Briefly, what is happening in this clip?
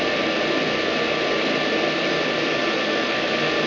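Electric extractor fan of a homemade workshop exhaust switched on.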